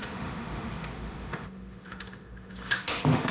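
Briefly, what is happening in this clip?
Small clicks and clatter of hands handling wires and parts inside a table saw's housing.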